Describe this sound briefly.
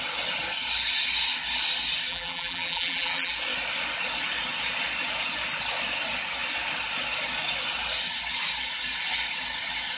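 Carlisle CC glassblowing bench torch burning with a steady hiss.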